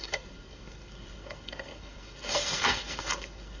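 Paper instruction-booklet pages being handled and turned: light rustling, then a rustle with a sharp flap of paper about two and a half seconds in and another short snap of paper near the end.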